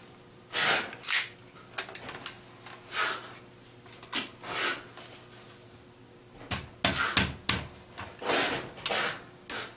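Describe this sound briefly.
Scattered clicks and clacks of a KJW M1911 gas blowback airsoft pistol being handled, its slide and parts worked by hand.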